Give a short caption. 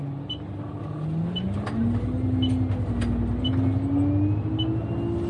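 Double-decker bus engine driving, its note rising and dropping back several times as it gathers speed and changes gear.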